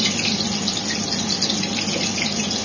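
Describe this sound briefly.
Reef aquarium water circulating, a steady soft trickling and bubbling with a low, steady hum beneath.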